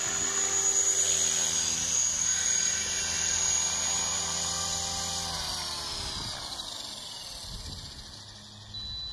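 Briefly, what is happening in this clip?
500-size RC helicopter in flight.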